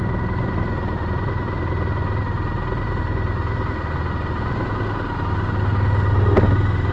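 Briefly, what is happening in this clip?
2010 Triumph Bonneville T100's parallel-twin engine running at low speed as the bike pulls in.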